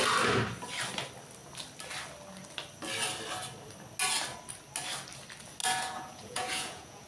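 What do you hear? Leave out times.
Metal ladle stirring and scraping in an aluminium wok of chicken in soy sauce, with a string of sharp clanks against the pan, some ringing briefly.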